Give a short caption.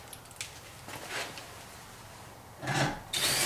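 Cordless drill driving drywall screws through a pellet-stove vent thimble plate into 5/8-inch fire-rated drywall.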